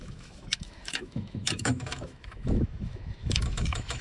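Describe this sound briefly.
Scattered clicks and rattles from a landing net and fishing rod being handled as a small fish is lifted aboard, over a low rumble of wind on the microphone.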